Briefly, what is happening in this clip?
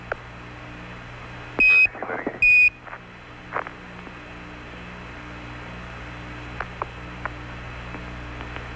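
Apollo air-to-ground radio loop.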